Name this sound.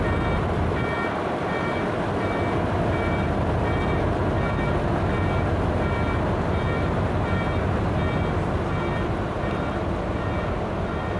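reversing alarm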